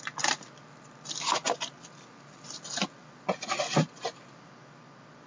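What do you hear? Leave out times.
Clear plastic shrink wrap crinkling and tearing by hand as a sealed trading-card box is unwrapped. It comes in irregular crackly bursts.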